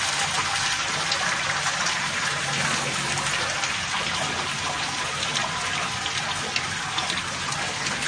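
Water leaking from a pipe in a ceiling, splashing steadily into a bucket.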